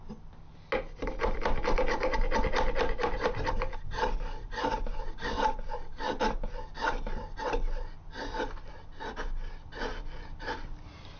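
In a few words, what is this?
chisel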